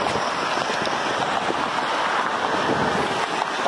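Steady rushing jet noise from an Embraer E175 regional jet's two underwing turbofan engines as it descends on final approach to land.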